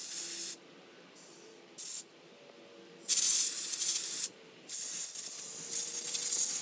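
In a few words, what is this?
air blow gun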